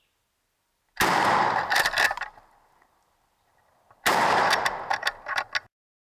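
Two shotgun blasts about three seconds apart, each cracking loud and rolling away in a string of sharp echoes for a second or more.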